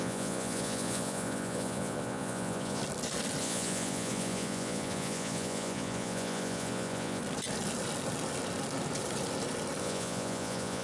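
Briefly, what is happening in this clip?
Steady whirring of a Traeger Ranger pellet grill running, its fan going.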